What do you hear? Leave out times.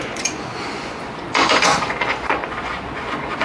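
Socket ratchet clicking in short runs of quick ticks as a motorcycle brake caliper mounting bolt is wound in up to touch.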